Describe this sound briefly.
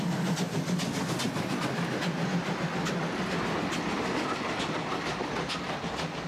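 Large steam locomotive and its tender running past close by, with wheels clattering over the rail joints and steam hissing.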